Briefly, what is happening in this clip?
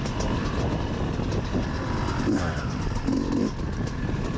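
Off-road dirt bike engine revving up and down over and over as it is ridden, the throttle rolling on and off with several brief cuts.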